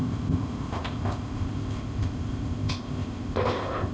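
A few light clicks, two close together near the end and one sharper click just after, over a steady low hum.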